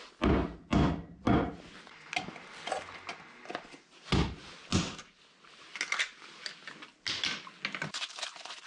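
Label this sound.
gloves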